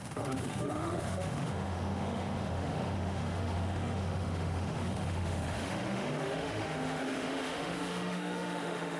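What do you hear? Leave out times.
Loud drag-racing car engine running.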